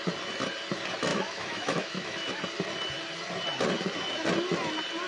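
Electric hand mixer running steadily, its wire beaters whipping a thin ice-cream batter in a plastic bowl, with irregular sharp clicks as the beaters knock against the bowl.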